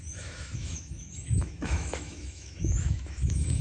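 Low thumps and rumble from a handheld camera being moved and handled, with faint bird chirps in the background.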